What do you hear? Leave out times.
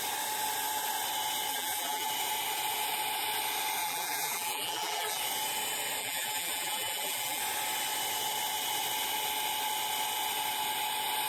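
Handheld electric hair dryer running steadily: a rush of blown air with a steady motor whine, blowing on a held section of hair. The sound dips slightly a few times as the dryer is moved.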